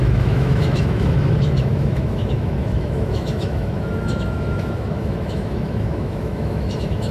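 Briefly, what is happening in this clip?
Steady low background rumble with scattered short, high chirps and clicks from young pet mynas.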